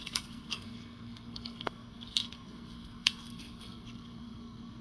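Hobby knife cutting thin balsa-wood strips: about five short, crisp snips and clicks spread over a few seconds, over a faint steady low hum.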